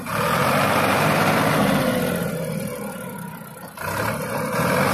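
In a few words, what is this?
tractor engine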